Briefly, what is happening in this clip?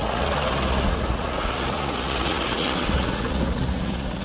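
A Military Police helicopter flying overhead, its rotor and engine a steady beating hum.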